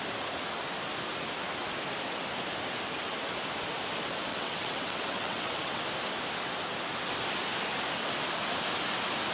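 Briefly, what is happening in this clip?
Rushing whitewater of a fast, rocky mountain river.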